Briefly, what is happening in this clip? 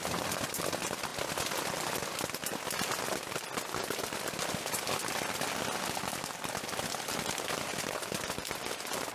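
Hail and rain hitting a tent, a dense run of sharp ticks over a steady hiss.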